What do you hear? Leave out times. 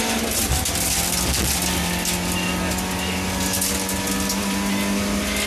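BMW E30 318is rally car's four-cylinder engine running hard at high revs, heard from inside the cabin.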